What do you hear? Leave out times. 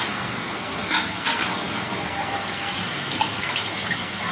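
Battered nendran banana fritters (pazham pori) deep-frying in hot oil in an aluminium kadai: a steady sizzle of bubbling oil with scattered crackles and a few sharper pops, as the first side cooks before turning.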